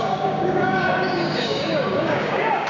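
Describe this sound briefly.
A basketball bouncing and sharp strikes on a hardwood gym floor during live play, with players' and spectators' voices echoing in the hall.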